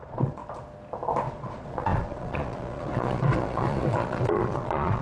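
Bourbon being sipped neat from tasting glasses: small slurps, lip smacks and throaty hums, mixed with short knocks and clinks of a glass being set down on a wooden tray.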